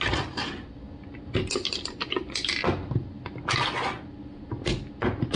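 A wooden puzzle box being handled on a wooden table: irregular sharp wooden clicks and knocks from its sliding bars and panels, with a couple of short scraping slides.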